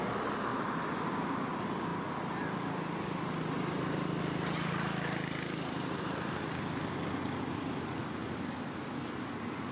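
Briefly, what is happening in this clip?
Outdoor background noise of motorbikes and traffic.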